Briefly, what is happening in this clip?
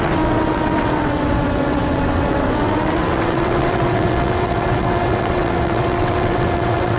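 Brushless electric motor and pusher propeller of a TBS Caipirinha flying wing, heard on board in flight over a steady rush of wind.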